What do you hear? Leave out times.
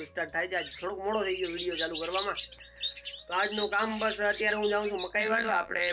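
A man talking.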